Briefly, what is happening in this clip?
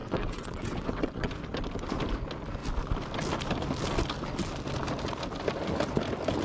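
Wagon wheels rolling over loose gravel, mixed with the footsteps of a person and a sheep on the gravel: a continuous crunching made of many small clicks.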